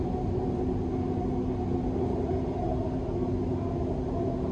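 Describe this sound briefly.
Dubai Metro Green Line train running between stations, heard from inside the carriage.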